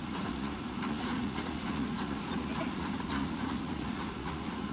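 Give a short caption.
JCB backhoe loader's diesel engine running while the backhoe bucket breaks old culvert concrete.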